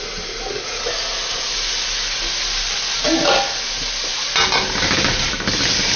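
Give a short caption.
Chicken sizzling in a hot wok, stirred and tossed with a metal wok spatula and ladle.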